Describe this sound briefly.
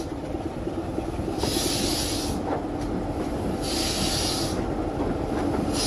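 LMS Stanier Black Five 4-6-0 steam locomotive 5025 pulling away with steam hissing steadily.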